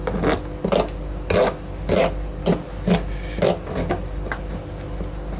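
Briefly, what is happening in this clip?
A spoon scraping and pressing blended falsa (phalsa) berry pulp through a stainless-steel mesh strainer.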